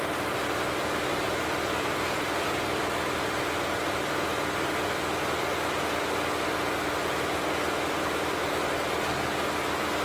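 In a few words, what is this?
embroidery machine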